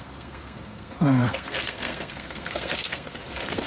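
A man says "wow" once, then faint scattered light clicks and rustles of footsteps and movement among debris on a shed floor.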